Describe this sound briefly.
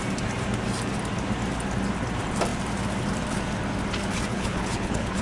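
Steady commercial-kitchen noise: an even sizzle from tempura oil in a deep fryer over a low steady hum, with a few faint light clicks of utensils and plates.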